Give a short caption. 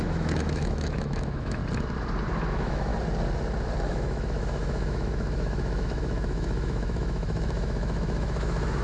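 Honda CBR1000RR's inline-four engine winding down.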